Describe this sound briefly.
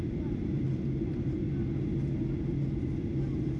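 Steady low drone of a jet airliner's cabin in flight, engine and airflow noise with an unchanging hum underneath.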